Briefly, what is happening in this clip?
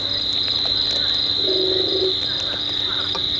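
Night insect chorus, crickets chirring in a steady high-pitched drone.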